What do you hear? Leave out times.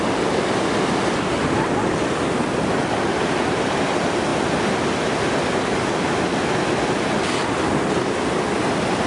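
Steady rush of water flowing down a water-park slide, loud and unbroken.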